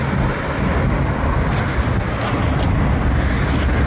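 Roadside traffic noise: cars on the adjacent road making a steady low rumble.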